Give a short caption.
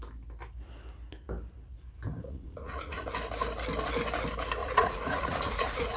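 Wire whisk beating pancake batter in a mixing bowl.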